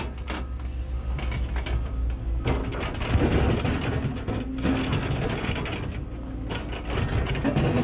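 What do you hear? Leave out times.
Cat 314E excavator's diesel engine running while its single-shank ripper tears into extremely hard bedrock, with cracking and scraping of rock.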